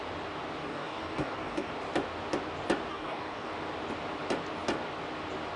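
Sharp metal-on-metal taps from a wrench at a brake caliper's bleeder screw during a pressure brake bleed: five in about a second and a half, then two more, over a steady hiss.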